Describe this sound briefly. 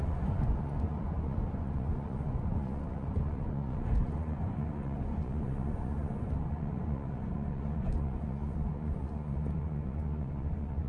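Steady driving noise of a car on a wet road in rain, low road and engine noise.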